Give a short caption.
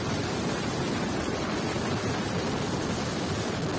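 Wind buffeting the microphone over the steady rush and rumble of an express train running at speed, heard from an open coach door. Another passenger train runs close alongside on the next track.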